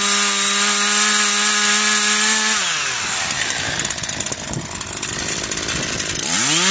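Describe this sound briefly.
Two-stroke chainsaw held at high revs while cutting at the base of a tree trunk.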